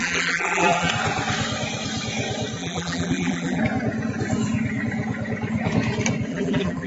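Small air-cooled petrol engine of a wooden river longboat running steadily with an even, rapid putter. A light knock comes about seven seconds in.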